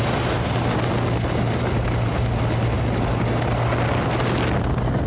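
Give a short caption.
Motorcycle engine running at road speed, heard from the saddle, with heavy wind noise on the microphone.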